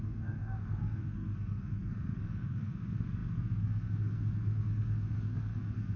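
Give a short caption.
Outdoor ambience: a steady low mechanical hum.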